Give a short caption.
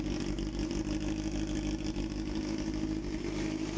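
1999 Yamaha YZF-R6's 600cc inline-four engine idling steadily.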